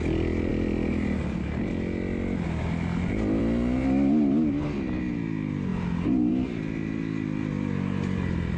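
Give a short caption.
Kawasaki 250F motocross bike's single-cylinder four-stroke engine, heard from on board. It revs up and drops back again and again as the rider opens the throttle, shifts and rolls off around the track, with a few short knocks and clatter.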